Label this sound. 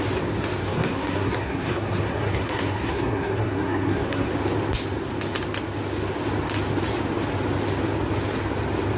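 bubble wrap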